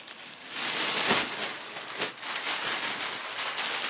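A plastic shipping bag rustling and crinkling as it is handled and shaken, loudest about a second in, with many small crackles.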